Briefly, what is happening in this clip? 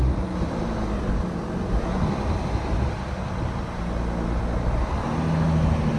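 Volkswagen Amarok pickup's engine running at low, varying revs as it crawls over off-road terrain, over a rough rumble from the vehicle and ground.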